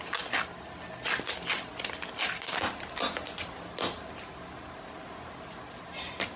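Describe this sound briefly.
Homemade slime being poked, squeezed and stretched by hand: scattered sharp clicks, pops and crackles in irregular clusters, with short pauses between them.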